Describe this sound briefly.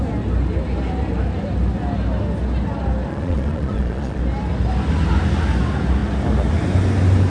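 Busy street ambience: road traffic running past with passers-by talking.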